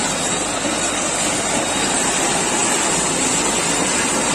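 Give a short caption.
Diesel road roller running steadily over a bed of loose broken-stone road base. It grows gradually louder as the camera draws close.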